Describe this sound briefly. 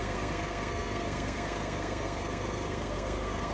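Meat frying with a steady hiss of steam in a large cauldron as it is stirred.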